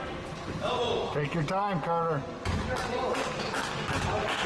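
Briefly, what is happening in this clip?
A basketball bouncing on a hardwood gym floor again and again during play, with players and spectators calling out indistinctly, echoing in a large hall.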